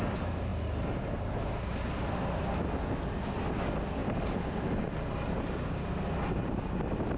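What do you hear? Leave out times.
Off-road vehicle's engine running steadily as it drives a rough dirt trail, with occasional knocks from the bumps and some wind on the microphone.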